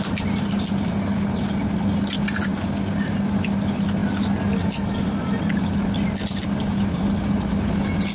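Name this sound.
eating pani puri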